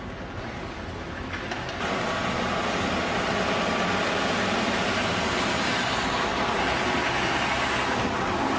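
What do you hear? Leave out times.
Heavy street traffic dominated by diesel double-decker bus engines running and road noise.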